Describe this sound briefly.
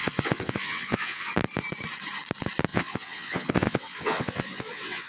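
Stick-welding arc on a truck's rear axle housing: a steady crackle and sizzle with a rapid patter of sharp pops.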